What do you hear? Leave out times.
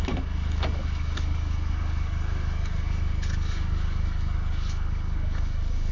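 Opel Astra OPC's 2.0-litre turbocharged four-cylinder idling steadily, a low even hum.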